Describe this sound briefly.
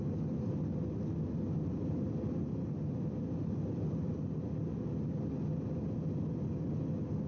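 Steady cabin roar of an Airbus A319-111 in flight, heard from a seat over the wing: engine and airflow noise from its CFM56-5B turbofans.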